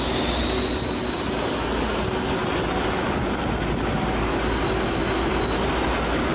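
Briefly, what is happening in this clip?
Heavy diesel trucks and other traffic grinding uphill past the roadside, engines working on the steep climb, with a steady wash of engine and tyre noise.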